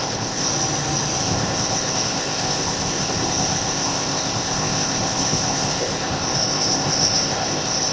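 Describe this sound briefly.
Hardinge toolroom lathe running under power carriage feed, its tool taking a light finishing cut along the spinning part, with a steady high-pitched squeal over the low hum of the machine.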